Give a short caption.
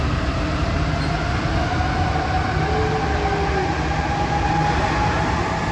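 Alstom NS-16 rubber-tyred metro train running between stations, heard from inside the passenger car: a steady rumble of the running gear with a faint whine that slowly rises in pitch.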